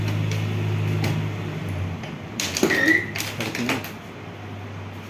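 A cardboard toothpaste carton handled and opened, with the plastic tube slid out of it: scattered clicks and papery rustles, busiest and loudest about two and a half seconds in with a brief squeak. A low steady hum underneath fades out about one and a half seconds in.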